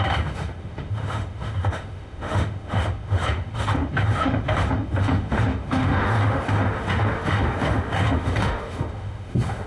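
Repeated rasping, ratchet-like clicks, about three a second and loudest past the middle, as a white wire closet shelf is fastened to the wall by hand.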